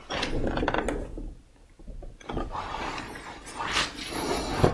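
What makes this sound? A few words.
handling noise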